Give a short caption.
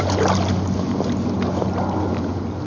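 Water sloshing and splashing in irregular bursts, with scattered knocks and rustles, as people wade and sweep a hand net through a shallow creek and its weeds.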